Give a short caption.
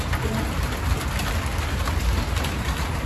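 Rain falling on monstera leaves: a dense patter of drops over a steady low rumble, with a bird calling now and then.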